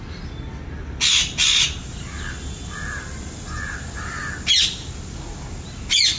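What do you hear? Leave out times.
Rose-ringed parakeets calling.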